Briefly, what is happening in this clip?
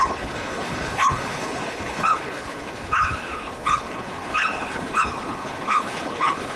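A dog barking and yelping over and over in short, sharp cries.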